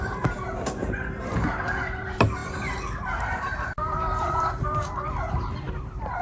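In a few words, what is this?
knife chopping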